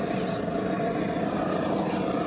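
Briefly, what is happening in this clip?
Truck engine sound for a scale RC off-road truck, running continuously and revving up and down.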